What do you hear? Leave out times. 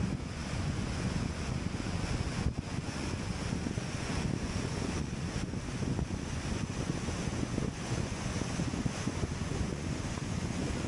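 Steady wind rush and road noise from a car driving at highway speed, heavy in the low end, with wind buffeting the microphone.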